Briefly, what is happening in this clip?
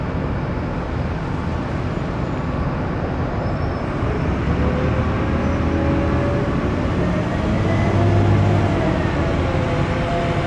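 Airbus A340-600 landing, its four Rolls-Royce Trent 500 turbofans running with a steady rumble and whining tones that slide in pitch as it comes in and touches down.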